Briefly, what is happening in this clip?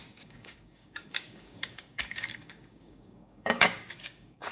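The plastic casing, screws and small parts of a DeWalt Flexvolt battery pack being handled during disassembly: scattered clicks, taps and plastic knocks.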